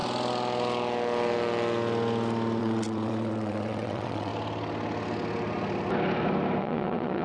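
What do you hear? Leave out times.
Single-engine floatplane's propeller engine flying past low.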